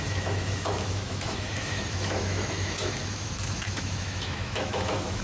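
Screwdriver working the screws out of a stainless-steel grill front panel: light metal clicks and scrapes, roughly one a second, over a steady low hum.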